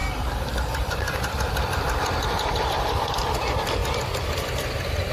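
Large model train running on its track: a low steady rumble with faint, irregular light clicks.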